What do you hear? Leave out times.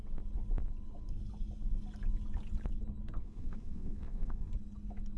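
Wind rumbling on the microphone aboard a small fishing boat, over a steady low hum, with scattered light clicks and knocks.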